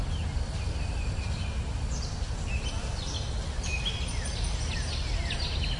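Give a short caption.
Songbirds singing and chirping, with short repeated notes and trills, over a low steady rumble of outdoor background noise.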